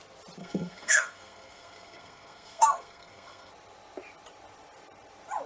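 Three short, sharp yelps a couple of seconds apart, with a fainter one between the last two.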